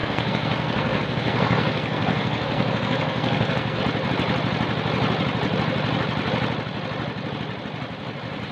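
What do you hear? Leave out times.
Sawmill machinery running: a rapid, even engine beat under a dense steady noise.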